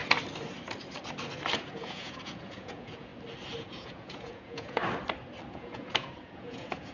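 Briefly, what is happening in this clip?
Sheet of white paper rustling and crackling as it is handled and folded, with several sharp crinkles.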